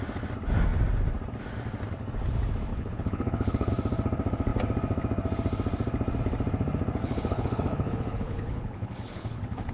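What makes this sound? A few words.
ATV winch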